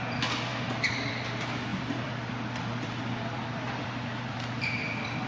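Court shoes squeaking briefly on a badminton court mat, three short high squeaks, with one sharp tap about half a second in, over the steady hum and hiss of a large sports hall.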